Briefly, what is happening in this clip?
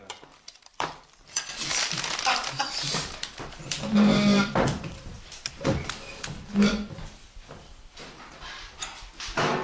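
A kitchen knife cutting and clinking against a ceramic plate, with sharp knocks now and then, under indistinct talk.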